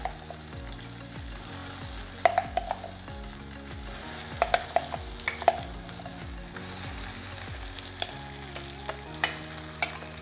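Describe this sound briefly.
Blended spice paste sizzling as it hits hot oil in a wok.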